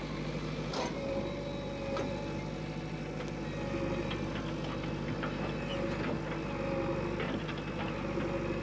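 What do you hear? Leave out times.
Diesel engine of a JCB 3DX Xtra backhoe loader.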